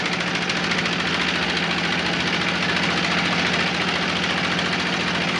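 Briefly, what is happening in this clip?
Motorboat engine running steadily under way, an even drone with a fast regular pulse.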